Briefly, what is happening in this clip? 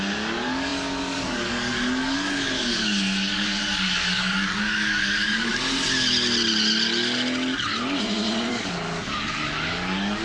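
Drift cars sliding on tarmac with tyre squeal, engines revving hard.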